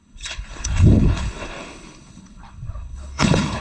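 Two gunshots fired in quick succession at a launched pigeon, a miss, near the end, after a muffled rush of sound about a second in.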